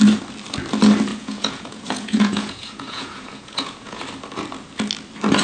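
Cable being handled and fed through the motorcycle's front frame and plastic fairing parts: soft rustling with scattered light clicks and taps, a little busier near the end.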